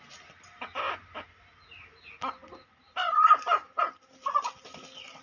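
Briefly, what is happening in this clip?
Chickens clucking.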